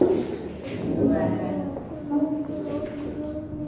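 Voices talking and calling out, with one voice holding a long, steady sung note for about a second and a half in the second half.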